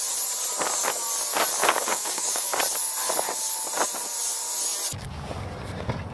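Electric rotary buffer spinning a wool pad against a car's painted door panel: a steady hissing whine with irregular rubbing strokes as the pad is worked over the paint. It cuts off abruptly near the end, leaving a quieter low rumble.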